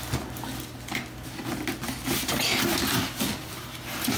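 Hands opening a cardboard box: the flaps scraping and the paper inside rustling in a scatter of small scrapes and crinkles, loudest about two and a half seconds in.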